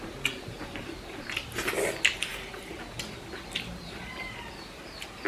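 Close-up eating sounds: chewing and lip smacks, with fingers working rice and meat on a plate, as a string of small clicks and smacks, the loudest about two seconds in.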